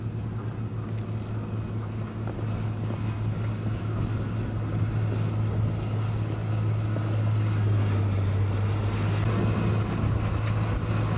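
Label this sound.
snowplough engine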